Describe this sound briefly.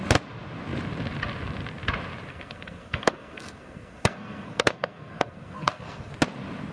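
Aerial fireworks display.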